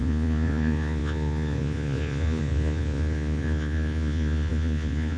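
Small engine of a ride-on vehicle running steadily as it drives slowly over grass, a low pulsing rumble.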